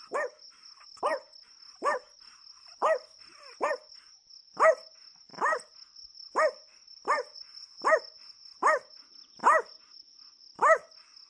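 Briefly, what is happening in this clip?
Chihuahua barking.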